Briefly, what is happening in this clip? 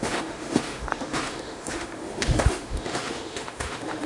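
Footsteps of a walker on a dirt forest trail: faint, irregular soft crunches and thumps.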